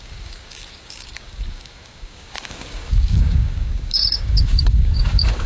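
Crickets chirping in short high pulses that start about three and a half seconds in, over a low rumble that sets in a second earlier and is louder than the chirps.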